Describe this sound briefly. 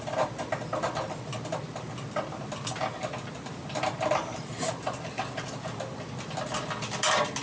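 Hands working the wiring of a fluorescent light fixture: faint small clicks and scratchy rustles of wires being handled.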